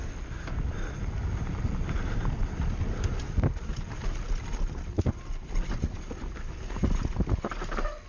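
Downhill mountain bike descending a dirt trail at speed: wind buffeting the camera microphone and the tyres rumbling over dirt, with the bike rattling and knocking sharply over bumps several times. A short rising squeal comes just before the end.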